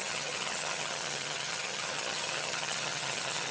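2005 Pontiac Sunfire's 2.2-litre four-cylinder engine idling steadily while running hot, its electric radiator cooling fan not coming on: a fault in the fan or its control circuit.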